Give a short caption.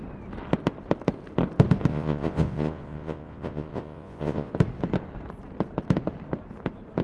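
Aerial fireworks display.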